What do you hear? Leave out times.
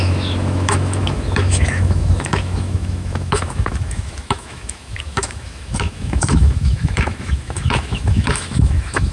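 A basketball bouncing on an asphalt court: irregular thuds throughout.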